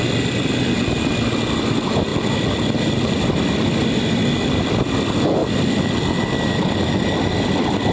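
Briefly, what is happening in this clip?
Motorcycle engine heard from an onboard camera, its pitch rising in short repeated sweeps as it revs and shifts, over a steady rush of riding noise. The footage is sped up, which raises the pitch.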